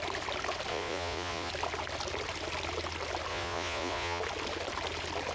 Lithuania, back fountain of Taujenai manor
Vilniaus apskritis, Lietuva, European Union